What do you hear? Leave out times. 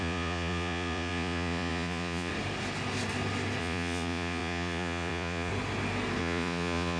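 Cable caterpillar haul-off running steadily, its drive motor humming with several steady low tones over a mechanical hiss.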